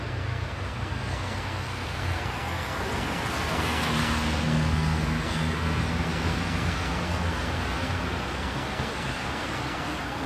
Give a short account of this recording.
Nauener Platz in Berlin was recently remodeled and reconstructed by urban planners and acousticians in order to improve its ambiance – with special regard to its sonic properties. One of the outcomes of this project is a middle-sized noise barrier (gabion wall) reducing the crossroads’ traffic noise on the playground by 3 dB. Starting below the noise barrier, I lifted the microphone over the wall while recording and dropped it below again.